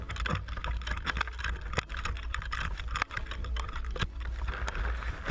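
Tall grass swishing and brushing against a rifle-mounted action camera as the player pushes quickly through it, over heavy handling and wind rumble. A scatter of sharp knocks runs through it.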